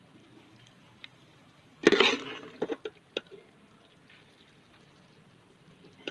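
Metal spoon stirring and scooping chicken karahi gravy in a metal pot: a loud wet scrape about two seconds in, followed by a few sharp clinks of the spoon against the pot, and another short scrape near the end.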